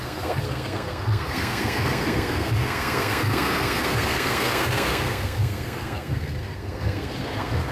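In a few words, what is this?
waves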